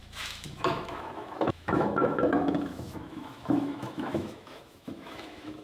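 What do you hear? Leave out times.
Hand plane cutting shavings along the edge of a wooden board in repeated strokes, jointing the edge square to the face.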